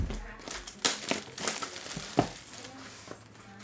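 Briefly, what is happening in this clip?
Plastic wrapping crinkling and tearing as a sealed 2024 Panini Origins Football hobby box is unwrapped and opened by hand. A string of crackles runs through it.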